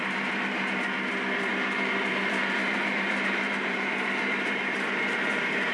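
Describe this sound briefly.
Lionel O-gauge freight train running steadily: the onboard diesel engine sound of the Legacy Union Pacific ES44 locomotives drones at a steady pitch over the rumble of the cars' metal wheels on the track.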